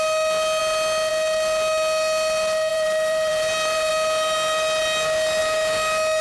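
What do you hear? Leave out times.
Tornado siren sounding a steady wail, boosted so loud that it is heavily distorted.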